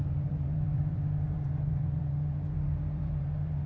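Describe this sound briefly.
A steady low machine hum, with a few faint sharp clicks of pliers working a small metal jump ring open.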